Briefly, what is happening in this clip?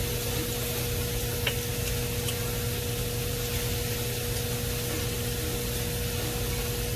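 A steady low hum over a soft hiss of room noise, with a few faint, scattered clicks of chopsticks against a ceramic plate.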